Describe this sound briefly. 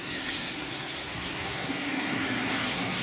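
Steady hiss of rain falling on a wet car park.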